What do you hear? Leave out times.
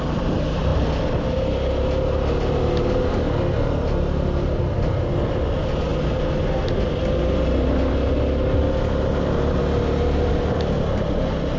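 Motorcycle engine running steadily at an even pitch while riding.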